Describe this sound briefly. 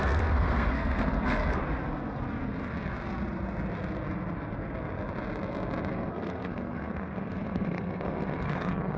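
F/A-18 Hornet's twin F404 turbofan jet engines at takeoff power during the takeoff roll and climb-out.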